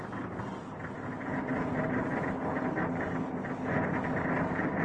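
Dense, continuous barrage of fireworks bursts, many crackles and bangs running together into one steady rumble. It gets louder about one and a half seconds in.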